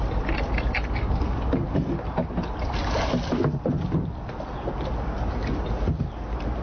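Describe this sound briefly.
Water splashing and short knocks as a multi-pronged pole spear is jabbed into shallow water and a speared sucker fish is lifted out and shaken off, over a steady low rumble.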